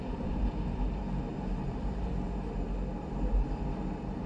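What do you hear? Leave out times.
Steady running noise of a Rhaetian Railway metre-gauge electric train heard from the driver's cab, a continuous deep rumble of wheels and running gear on the rails at speed.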